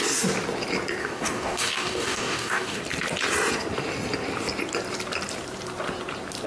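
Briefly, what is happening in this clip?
Close-up eating sounds: a person biting and chewing pork knuckle meat and skin.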